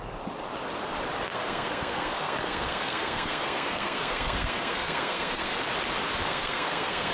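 Steady rain falling: an even hiss with faint scattered drop taps.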